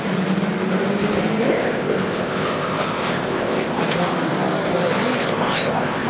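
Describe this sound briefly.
A pack of saloon stock cars racing together, their engines merging into one steady drone, with a few short sharp clicks over it.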